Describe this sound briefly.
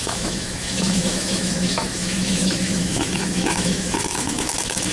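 Close-up crunching of a puffed rice cake being bitten.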